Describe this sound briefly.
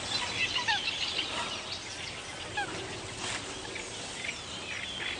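Outdoor bird chorus: many short chirps and calls throughout.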